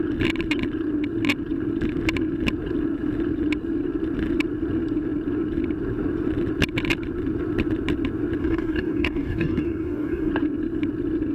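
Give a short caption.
Riding noise from a bicycle-mounted RideYe camera: a loud, steady hum and rumble from road vibration passing into the camera as the bike rolls over asphalt, with scattered sharp clicks and rattles from bumps jolting the mount.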